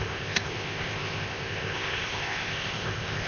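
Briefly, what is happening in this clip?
Steady low rumble of a car driving slowly, heard from inside the cabin.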